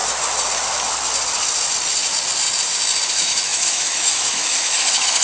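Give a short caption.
Battery-powered TrackMaster toy engine (Luke, pulling a truck) whirring along plastic track, getting steadily louder as it approaches.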